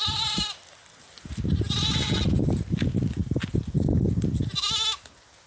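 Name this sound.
goat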